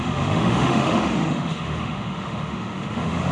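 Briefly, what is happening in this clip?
JCB backhoe loader's diesel engine working as the front bucket pushes into and scoops soil.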